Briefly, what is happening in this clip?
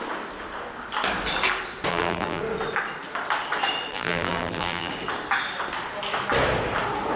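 Table tennis balls clicking again and again off paddles and tables during rallies, with the knocks coming from several tables at once in a large, echoing hall. Background voices murmur underneath.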